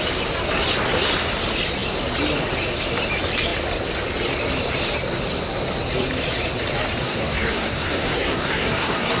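Outdoor natural ambience: a steady high-pitched insect drone, with birds chirping here and there and one sharp click a little under three and a half seconds in.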